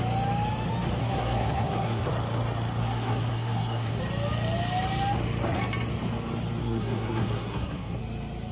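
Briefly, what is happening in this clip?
Autocar ACX rear loader garbage truck's engine running steadily while its hydraulic gripper cart tipper lifts and dumps a trash cart into the hopper.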